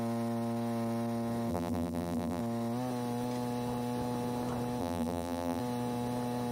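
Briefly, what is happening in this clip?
Stick welder's transformer humming steadily at idle, switched on and ready to strike an arc; the hum wavers briefly a few times.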